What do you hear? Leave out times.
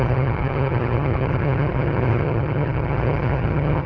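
Sport motorcycle engines idling.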